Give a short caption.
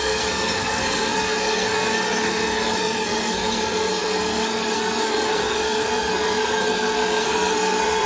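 Automatic CNC wood lathe with a sanding unit running: steady motor whine over the hiss of the spinning flap sanding wheel working a turned wooden rod.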